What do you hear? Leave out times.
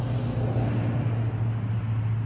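A motor vehicle running steadily, a low engine hum under a hiss of road or wind noise.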